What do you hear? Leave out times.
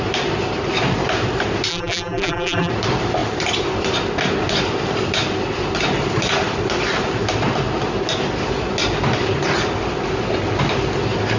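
Kitchen utensil knocking and scraping in a dish while mashed potatoes are stirred and mixed with cheese.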